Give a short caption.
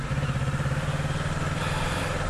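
Kawasaki Ninja 650's parallel-twin engine running at low, steady revs.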